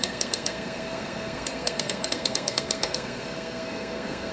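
Mouse button clicked rapidly and repeatedly on a Macintosh scroll arrow: a short run of about seven clicks, then after a pause of about a second a longer run of about a dozen. A steady hum runs underneath.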